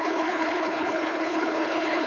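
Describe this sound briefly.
The machinery of a BC Ferries Salish-class ferry running with a loud, steady hum: one strong low tone with several higher tones above it, unchanging throughout.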